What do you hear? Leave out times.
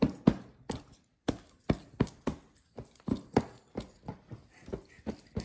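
Hands patting and plumping a large stuffed plush pillow on a stone countertop.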